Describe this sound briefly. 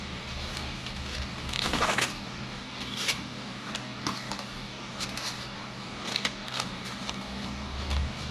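Close handling of a handmade flower made of stiff plastic petals and crinkled leaves as wire is wound round its stems: scattered crinkles, rustles and small clicks.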